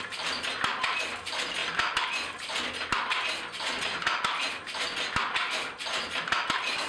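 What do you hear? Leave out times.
Wooden silk handloom at work: a dense, unbroken clatter of clacks and knocks from the shuttle and beater.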